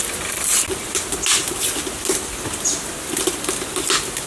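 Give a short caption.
Irregular small clicks and taps of a knife working through vegetables held in the hand, with a few sharper snaps among them.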